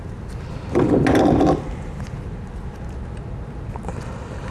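Gloved hands handling wires and a crimping tool while fitting a yellow spade terminal: a short clattering rustle about a second in, then only faint small clicks.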